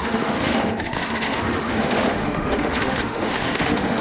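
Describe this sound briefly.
Inverted roller coaster train running the circuit at speed: a steady rush of wind over the onboard camera, with repeated clattering and knocks from the train on the track.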